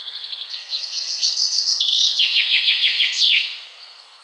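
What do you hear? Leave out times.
Birds chirping and singing over a steady faint hiss.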